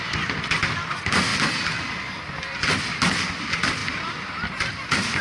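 Aerial firework shells bursting overhead one after another: several loud booms a second or so apart, with many smaller pops in between.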